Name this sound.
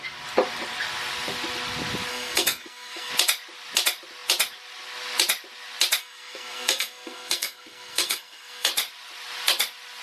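nail gun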